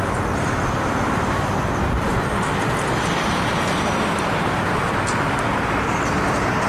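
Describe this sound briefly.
Airbus A319's two IAE V2524-A5 turbofan engines on final approach, a steady jet noise that grows a little louder as the aircraft nears.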